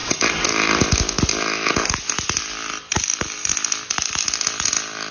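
MIG welding arc from a Miller Axcess Auto 300 power source and Axcess 40V wire feeder, crackling and sizzling with frequent sharp pops. The arc breaks off briefly about three seconds in, then strikes again.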